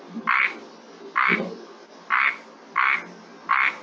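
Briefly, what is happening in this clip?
Recorded advertisement calls of the red narrow-mouthed frog (Microhyla rubra), played back.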